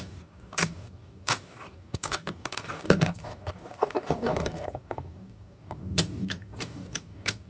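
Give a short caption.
Hands squeezing and kneading slime, making a run of sticky clicks and little pops as air pockets burst.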